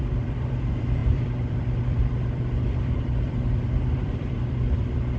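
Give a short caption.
Volkswagen Eurovan cruising at highway speed, heard from inside the cabin: a steady drone of engine and tyres on the roadway.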